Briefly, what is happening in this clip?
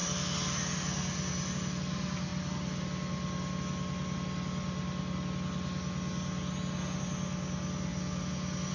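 Steady, low hum of an idling engine, with fainter steady higher tones above it.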